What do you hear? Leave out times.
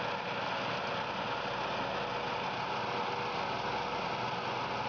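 Air-blast orchard sprayer running, its 13 hp Honda engine driving the blower fan: a loud, steady engine drone under a rushing blast of air, with one steady hum held throughout.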